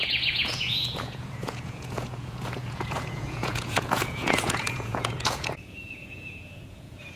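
Footsteps in running shoes on a dirt woodland path, with birds chirping. The steps stop suddenly near the end, leaving fainter birdsong.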